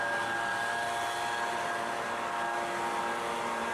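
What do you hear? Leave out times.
A motor-driven cleaning machine running steadily: an even motor hum with a rushing hiss of air or spray.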